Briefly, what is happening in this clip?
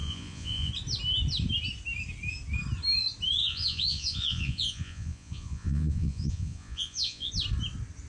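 Small birds chirping in quick clusters of short, high notes, again and again, over a low rumble that is the loudest sound.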